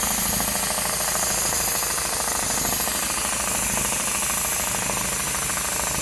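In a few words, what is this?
sewing machine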